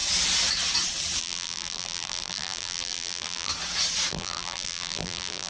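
Beef and wide rice noodles sizzling in a hot wok as they are stir-fried: a steady frying hiss, with a couple of sharp knocks of the utensil against the wok late on.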